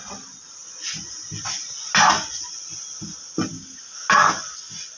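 Black plastic spoon scraping and knocking against a coated frying pan while shredded chicken is stirred and tossed. An irregular series of scrapes and knocks, loudest about two seconds in and again just past four seconds.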